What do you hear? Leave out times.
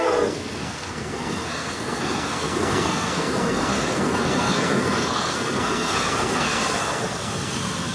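Amtrak passenger train, a GE P42 diesel locomotive leading bilevel Superliner cars, sounding its air horn in a series of long blasts as it approaches a grade crossing.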